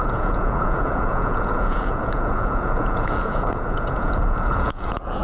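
Rushing stream water heard with the microphone underwater: a dense, muffled rush. Two sharp clicks come near the end.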